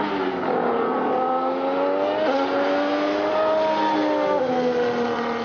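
Red Bull 2019 Formula 1 car's Honda 1.6-litre turbocharged V6 hybrid engine accelerating out of a corner: the note dips briefly, then climbs through the gears with two quick upshifts, about two and a half and four and a half seconds in. It fades near the end as the car pulls away.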